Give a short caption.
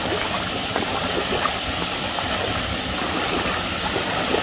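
Shallow stream water flowing steadily over gravel and stones, an even rushing with a steady high hiss above it.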